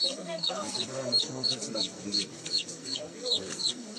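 A bird cheeping steadily, short high-pitched falling calls about three a second, over low murmured voices.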